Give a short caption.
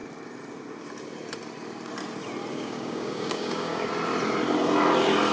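An engine passing by.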